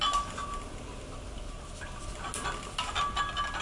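Silicone whisk stirring melted cocoa butter in a glass measuring cup: faint soft taps and clinks against the glass, with one sharper click about two and a half seconds in.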